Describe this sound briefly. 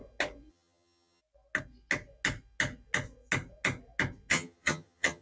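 Hammer tapping a tool set against a tab of the wheel-bearing lock washer, bending it over the 54 mm spindle nut on a 100-series Land Cruiser front hub.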